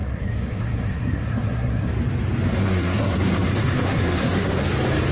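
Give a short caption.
LT1 383 stroker small-block Chevy V8 running under load on an engine dyno.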